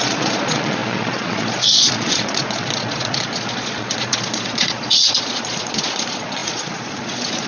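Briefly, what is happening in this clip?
Short, high rattling bursts as two Rottweiler puppies nose and paw at a live cicada.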